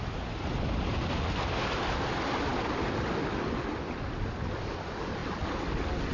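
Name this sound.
waves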